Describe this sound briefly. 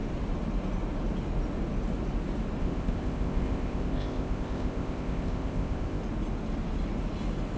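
Double-stack intermodal well cars rolling past: a steady, loud rumble of steel wheels on rail.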